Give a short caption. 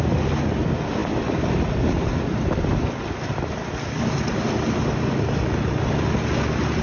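Snowmobile engine running steadily while under way, heard from the rider's seat, with wind buffeting the microphone.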